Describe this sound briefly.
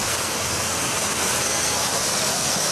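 Large multi-tiered waterfall and the rocky rapids below it, rushing steadily.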